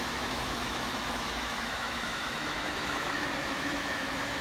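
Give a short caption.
A JR East Takasaki Line electric commuter train passing.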